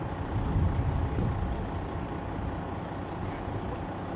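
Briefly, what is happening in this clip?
Vehicle engines idling: a steady drone with a constant hum.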